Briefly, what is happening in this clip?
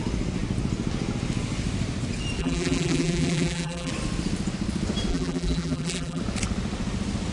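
Street traffic dominated by idling and passing motorcycles, a steady low engine rumble.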